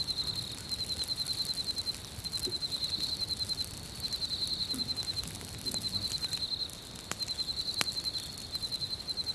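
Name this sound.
chirping insect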